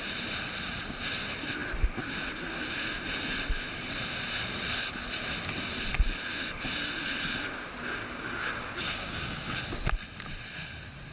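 Jet ski running at speed over choppy sea: steady engine and rushing-water noise, with a few short thumps as the hull hits the waves.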